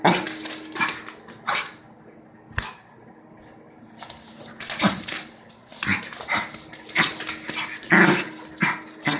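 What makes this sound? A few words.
dog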